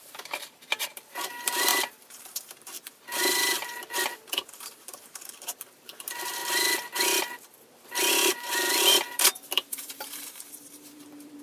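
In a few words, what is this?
sewing machine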